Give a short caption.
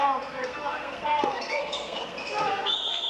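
Basketball dribbled and bouncing on a hardwood gym floor during play, with players' and spectators' shouts echoing in the hall.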